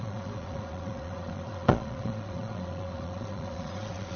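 Steady low hum with one sharp knock about one and a half seconds in; near the end a hiss of oil sizzling on the hot tawa starts up as the oil is spread over the aloo paratha.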